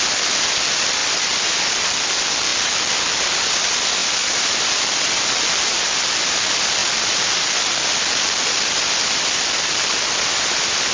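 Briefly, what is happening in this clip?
Dry-ice blasting nozzle hissing steadily and loudly as a compressed-air jet of dry ice is sprayed over engine parts.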